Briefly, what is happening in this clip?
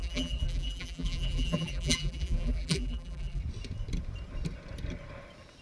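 Irregular metallic jingling and clinking from dog collar hardware and the latches of a wooden dog box as hounds are loaded into it, over a low rumble of handling noise.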